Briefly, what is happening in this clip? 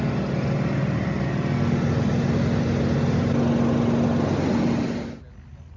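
Robinson R44 helicopter's piston engine and rotor running steadily, with a constant drone and whirring noise heard through a series of cuts.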